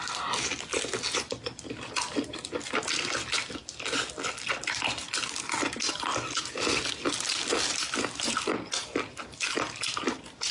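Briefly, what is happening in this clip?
Close-miked eating of spicy meat on the bone: wet lip smacks, sucking and chewing, with meat being torn apart and disposable plastic gloves crinkling. A dense run of sharp little clicks and crackles with no pauses.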